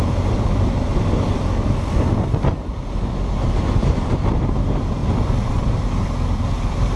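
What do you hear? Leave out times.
Motorcycle engine running steadily at low revs while riding, with wind noise on the microphone.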